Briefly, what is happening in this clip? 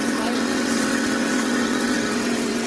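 Small engine of a backpack electrofishing unit running steadily at constant speed, generating the current for the fishing anode. Its drone dips slightly in pitch now and then.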